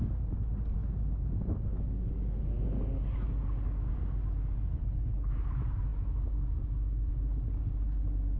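Car engine running at low speed with a steady low drone as the car rolls slowly, with some wind noise on the microphone.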